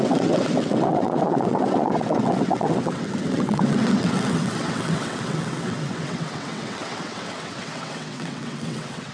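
Skis sliding and scraping over packed snow, with wind buffeting the microphone. The noise is roughest and loudest in the first three seconds, then fades steadily as the skiing slows.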